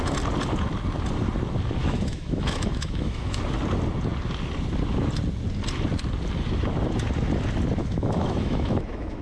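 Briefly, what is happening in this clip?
Mountain bike ridden fast down a dirt forest trail: wind buffeting the microphone over tyre rumble, with frequent short knocks and rattles as the bike goes over roots and bumps.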